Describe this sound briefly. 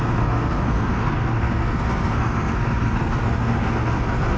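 Car driving on a highway.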